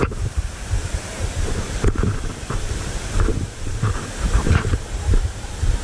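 Wind buffeting the microphone: irregular low rumbling gusts over a steady rushing hiss, with a few faint knocks.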